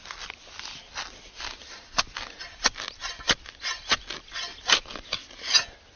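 A spade blade cutting into lawn turf and soil and scraping under it: an irregular series of short, sharp cuts and scrapes, a few clearly louder than the rest, as the sod is sliced through and levered up.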